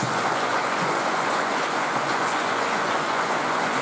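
Audience applauding, an even patter of many hands clapping.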